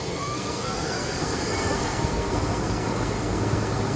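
Electric golf cart accelerating at full throttle under a heavy load of about 180 amps: the drive motor's whine rises in pitch over the first couple of seconds, while rumble and road noise build as speed climbs.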